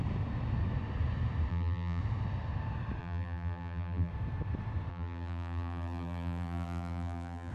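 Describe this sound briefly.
Airbus A321neo's twin turbofan engines spooling up to takeoff thrust.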